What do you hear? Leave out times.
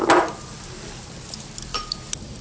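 Matsusaka wagyu beef and vegetables sizzling steadily on a wire grill over charcoal. Scattered light clicks of chopsticks and tableware.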